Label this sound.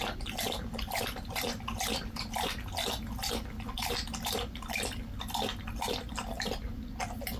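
dog drinking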